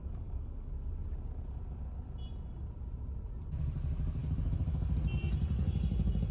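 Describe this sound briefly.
Road traffic in a jam heard from inside a car: a steady low engine and road rumble, with several short horn toots from surrounding vehicles.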